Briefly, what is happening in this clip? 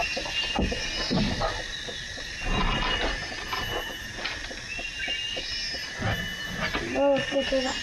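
Bamboo poles knocking and clattering now and then as a rafter frame is handled and fitted, over a steady high-pitched drone of forest insects.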